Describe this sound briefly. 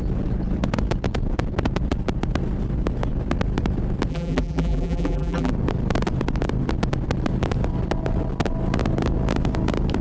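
Motorcycle engine running steadily while riding in traffic.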